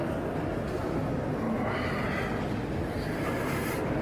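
Airport terminal hall ambience: a steady hum of a large indoor space with faint, distant voices.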